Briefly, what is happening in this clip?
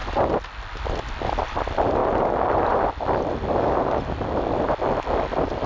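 Wind buffeting the microphone of a kayak-mounted action camera, rising and falling in gusts, over water washing along a kayak hull on open, choppy water.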